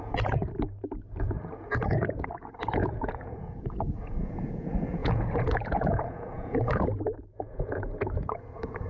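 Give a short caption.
Muffled underwater sound from a submerged GoPro while snorkeling: water sloshing and gurgling around the camera housing, dull and low, with frequent small clicks and knocks and an uneven, surging loudness.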